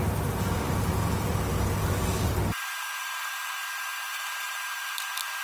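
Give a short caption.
Steady hiss of breaded potato nuggets frying in hot oil in a steel pan, with a few sharp pops of spattering oil.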